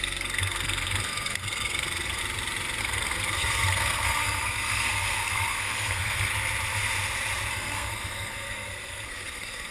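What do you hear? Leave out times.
Onboard sound of a rental kart's four-stroke engine running under load.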